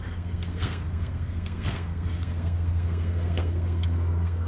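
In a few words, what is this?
engine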